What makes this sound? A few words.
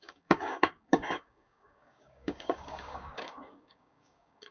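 shave hook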